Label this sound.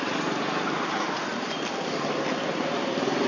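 outdoor ambience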